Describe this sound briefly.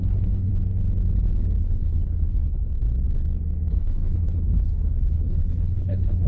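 Subaru Forester 2.0XT's turbocharged flat-four engine running steadily under load, with tyre and road rumble on packed snow, heard loud and low from inside the cabin.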